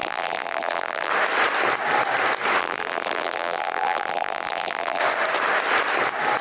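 A small audience applauding, with dense, irregular hand claps throughout.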